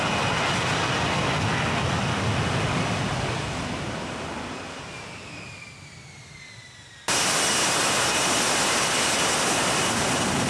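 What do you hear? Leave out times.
F-35B Lightning II jet engine noise.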